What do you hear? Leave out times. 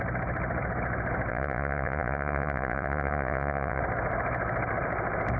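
A steady mechanical rumble like an engine running.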